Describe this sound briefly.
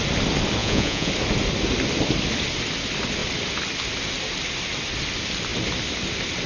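Thunder rumbling over steady rain.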